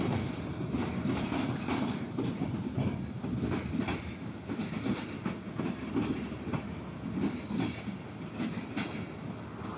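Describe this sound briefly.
Passenger coaches of a departing train rolling past on the track, a heavy rumble with wheels clicking over rail joints and points. The sound fades steadily as the train draws away into the distance.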